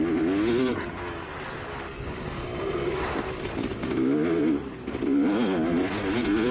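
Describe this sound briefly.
Yamaha YZ250 two-stroke motocross engine under way, heard close from the rider's helmet. It revs up and falls back over and over as the throttle is opened and shut.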